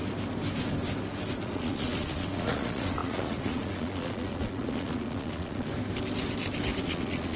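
Dry spices sprinkled by hand onto egg-washed lavash flatbreads: faint scattered ticks, turning into a rapid run of small crisp ticks from about five and a half seconds in, over a steady low hum.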